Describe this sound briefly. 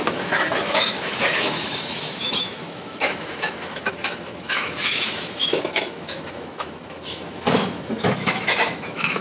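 A metal spoon and a steel pot clinking against steel bowls again and again while a bowl of noodles is assembled, over a steady background hiss.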